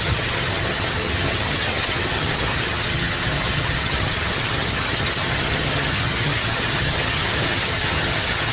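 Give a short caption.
Heavy tropical rain shower falling on the sea, a steady hiss with low rumbles coming and going.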